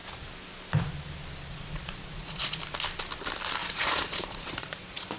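A trading card pack wrapper crinkling as it is torn open, in a run of crackly bursts over the second half, after a single sharp tap about half a second in.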